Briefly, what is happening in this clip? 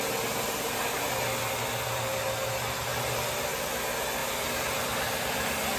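Electric counter-rotating brush (CRB) floor machine running steadily, its brushes scrubbing a wet linoleum floor to strip old wax, with a low hum that comes and goes.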